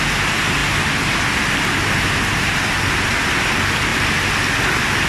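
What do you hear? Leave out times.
Steady hiss of falling, splashing water, like a pond inflow or rain on the roof, with no breaks.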